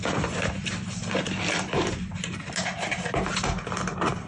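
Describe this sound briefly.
Packaging being handled and opened.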